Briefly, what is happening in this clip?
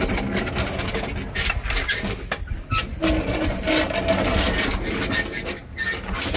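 Stone roller hauled by rope over a gravelly earth floor, crunching and grinding as it packs the floor down, in stretches with short pauses between them.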